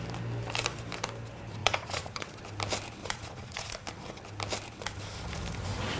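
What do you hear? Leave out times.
Thin Japanese tissue paper rustling and crinkling as fingers handle it, in a string of small irregular crackles, over a low steady hum.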